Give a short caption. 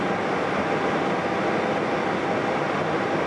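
Airbus A320-214 with its CFM56 engines idling while it holds still on the runway: a steady, even rush of noise with a thin constant whine.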